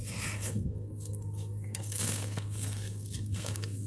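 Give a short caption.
A long-handled digging tool chopping into grassy turf, with repeated strikes and the scrape and tear of soil and roots over a steady low hum.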